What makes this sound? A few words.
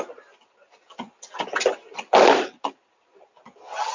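footsteps on mat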